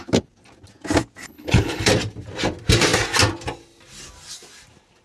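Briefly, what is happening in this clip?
Sheet-metal top cover of a Yamaha KX580SE cassette deck being slid off the chassis and handled.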